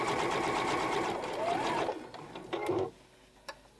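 Domestic sewing machine stitching a zipper with the zipper foot, running fast and evenly for about two seconds, then stopping; a few light clicks follow.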